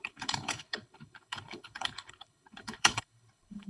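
Computer keyboard being typed on in quick, irregular clusters of key clicks, faint, as picked up by an open microphone.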